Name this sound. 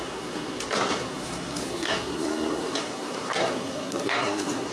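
dryer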